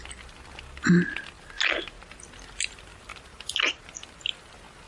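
Close-up ASMR mouth sounds: soft wet kisses and nibbling smacks at the ear, a few separate ones about a second apart.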